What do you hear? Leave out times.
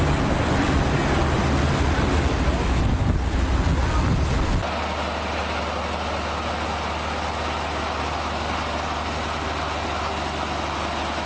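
Motor vehicle engine noise, loud and rough with heavy low rumble.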